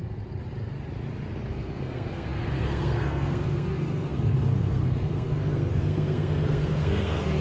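Street traffic with engines running. A motorbike passes close about three seconds in, and the engine hum grows louder from about two seconds in and stays loud.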